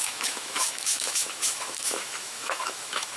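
Close-up chewing of a bite of fast food, likely a Wendy's fry: faint, irregular mouth clicks and smacks, with a louder cluster of clicks near the end.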